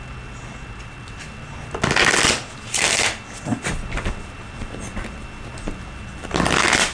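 A tarot deck being shuffled by hand: short rustling, riffling bursts of cards, two about two seconds in and two more near the end, with quiet pauses between.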